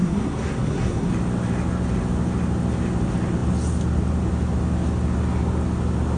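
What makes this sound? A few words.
hum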